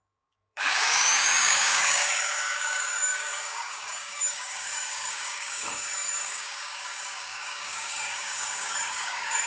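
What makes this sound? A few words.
angle grinder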